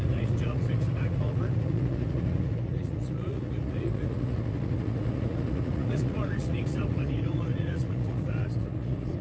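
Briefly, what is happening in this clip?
Truck engine and tyre noise heard from inside the cab while cruising at steady speed: an even, unchanging hum.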